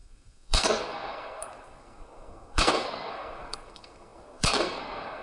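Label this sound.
pistol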